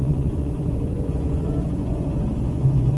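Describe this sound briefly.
Salon body-contouring machine running steadily, its suction handpiece on a hose, with a low motor hum.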